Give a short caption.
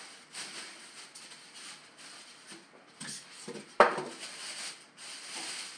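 Plastic packaging bag rustling and crinkling while styrofoam packing pieces are handled during unboxing.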